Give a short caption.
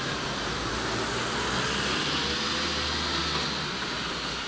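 City buses pulling past one after another: diesel engines running and swelling in loudness as each bus accelerates by, with whining tones that slide up and down in pitch.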